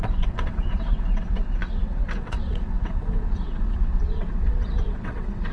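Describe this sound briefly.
Irregular light clicks and knocks of aluminium flood-barrier boards and their metal side-channel fittings being handled and fitted across a doorway, over a steady low rumble.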